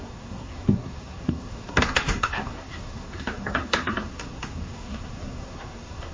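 A few soft thumps, then two quick runs of clicks and rattles from a door handle and latch as a bedroom door is eased open.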